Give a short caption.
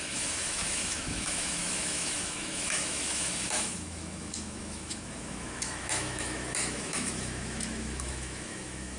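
Metal spoon scraping and clinking against a ceramic plate while scooping up fried rice. There are short scrapes and about a dozen sharp, irregular clinks.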